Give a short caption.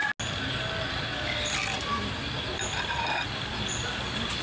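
Chickens calling over outdoor background sound.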